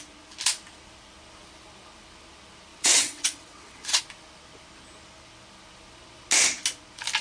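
HFC HG132 gas-powered airsoft revolver firing three single shots about three seconds apart, each a sharp pop followed by a couple of fainter clicks.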